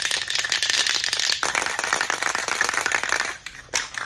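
Aerosol spray-paint can (Rust-Oleum Rust Reformer) being shaken hard, its mixing ball rattling rapidly inside to mix the paint; the rattling stops about three and a half seconds in.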